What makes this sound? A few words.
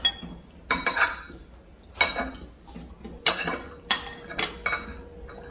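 cutlery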